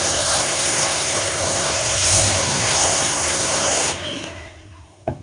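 High-pressure water jet from a motorbike-washing spray pump hissing steadily against a styrofoam hydroponic board, with a low hum under it. It cuts off suddenly about four seconds in, and a short click follows near the end.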